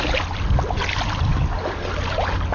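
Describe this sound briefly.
Inflatable PVC boat moving across shallow water: irregular splashes and knocks against the hull over a low rumble.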